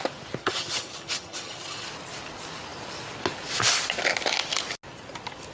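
Light handling noise: scattered sharp clicks and brief crinkly rustles, coming thickest in a cluster around the middle, then breaking off suddenly at a cut.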